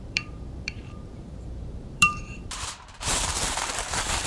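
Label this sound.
aluminium foil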